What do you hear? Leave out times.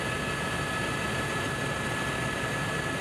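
Helicopter in flight heard from on board: a dense, steady rumble of rotor and engine with a steady high turbine whine over it.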